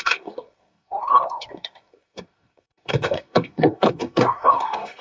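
Plastic clicks, knocks and a couple of short squeaks as the heater and A/C control panel is pulled loose from the dashboard by hand. There is a quick run of sharp clicks from about three to five seconds in.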